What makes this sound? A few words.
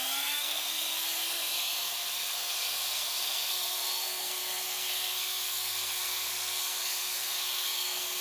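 router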